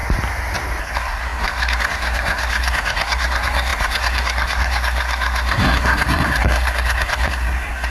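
Rain gun sprinkler running under pressure, giving a fast, even mechanical clatter over a steady rush and low rumble. There are a couple of sharp knocks, the loudest near the end.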